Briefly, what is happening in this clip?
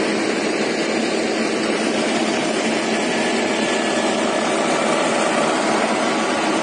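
New Holland 6010 tractor engine running steadily under load while it drives a rotavator through the soil.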